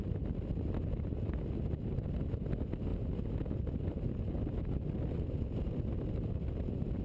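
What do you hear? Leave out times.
Touring motorcycle riding at road speed: a steady low rumble of wind rushing past the camera's microphone, mixed with engine and road noise.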